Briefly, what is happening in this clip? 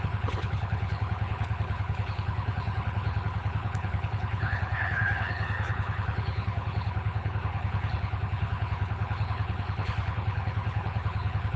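Single-cylinder diesel engine driving an irrigation pump for the rice fields, running steadily at a constant speed with an even low drone.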